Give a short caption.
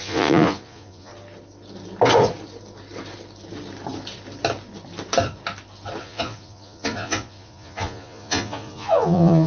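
Metal spoon clinking and scraping against a frying pan as gravy is spooned over lamb chops: scattered sharp clinks.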